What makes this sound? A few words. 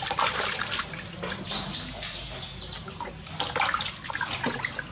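water splashing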